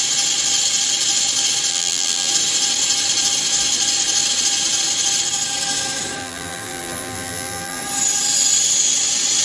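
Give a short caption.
Hankook CNC lathe turning a ductile iron roll: the insert cutting steadily, a high-pitched whine with several steady tones over the machine's running noise.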